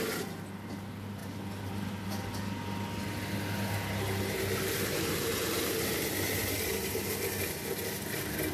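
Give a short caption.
Steady road-traffic noise with engine hum, continuing without a break.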